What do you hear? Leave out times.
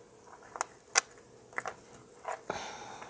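Scattered light clicks and clinks of small metal jewelry pieces, chain and findings, being handled on a work surface.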